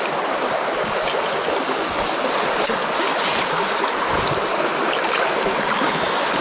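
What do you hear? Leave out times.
Small rocky stream flowing, a steady rush of water.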